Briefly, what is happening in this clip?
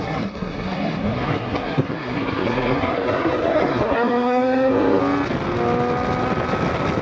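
Triumph Daytona 675's inline-three engine pulling hard on track under heavy wind rush from riding at speed.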